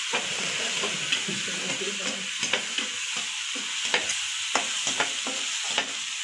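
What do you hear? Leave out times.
Chopped onion, bell peppers, ginger and garlic sizzling in hot oil in a metal kadhai, with a steady hiss, while a spatula stirring them scrapes and taps against the pan in quick irregular clicks.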